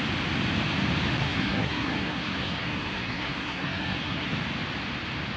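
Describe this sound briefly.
Low waves breaking and washing up a sandy beach.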